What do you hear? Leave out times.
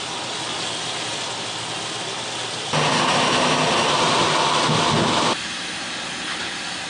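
Tap water running steadily into a stainless steel sink over noodles being rinsed by hand.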